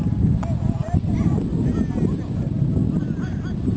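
Beach tennis paddles striking the ball in a rally: sharp pocks, two of them about a second in, over a steady low rumble, with high calls and voices.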